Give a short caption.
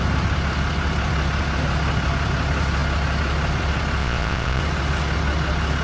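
A truck engine idling steadily, a constant low drone.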